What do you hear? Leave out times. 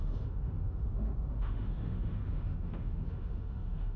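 Loud, steady low rumble of road and engine noise inside a moving car, picked up by its dashcam while it drives along a highway.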